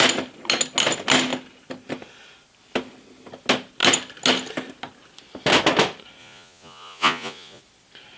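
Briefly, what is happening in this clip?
Soft-faced mallet tapping on a Hardinge lathe collet closer assembly.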